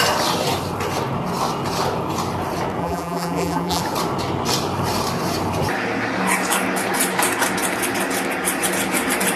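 A steel spatula stirring and scraping thick Mysore pak batter of besan, sugar and ghee around a metal kadai, in a run of soft repeated scrapes, at the stage where the batter is absorbing freshly added ghee. Under it runs a low steady hum that cuts off about five and a half seconds in.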